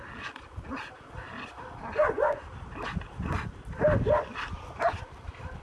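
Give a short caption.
Dog barking again and again at a helper in a hiding blind, the hold-and-bark exercise of RCI protection work.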